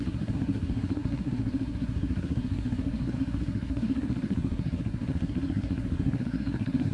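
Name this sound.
motorcycle exhaust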